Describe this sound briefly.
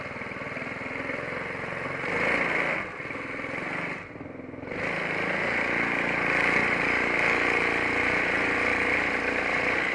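A 6.5 hp PPF Wood Duck mud motor, a small single-cylinder four-stroke engine driving a long-tail propeller, runs steadily at speed, pushing the boat along. A rushing hiss over the engine drone swells and fades several times.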